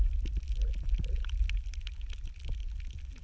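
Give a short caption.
Water heard through an underwater camera's housing: a steady low rumble of moving water, with a few louder muffled gurgling bursts.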